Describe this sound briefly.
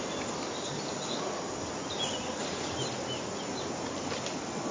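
Outdoor ambience of insects droning steadily at a high pitch.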